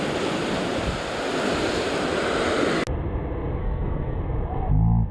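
Ocean surf washing over a rock shoreline, with wind buffeting the microphone. About two and a half seconds in, the high hiss cuts off suddenly, leaving a dull, low wind rumble.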